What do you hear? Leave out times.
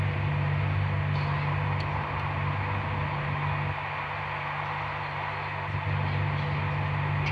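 Running noise inside a Corail passenger coach travelling at speed.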